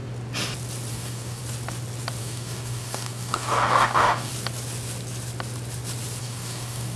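Soft rustling and scraping of bamboo leaves and a plastic glove as a sticky-rice dumpling is wrapped and tied with string, with a few faint clicks and a short louder rustle about four seconds in, over a steady low hum.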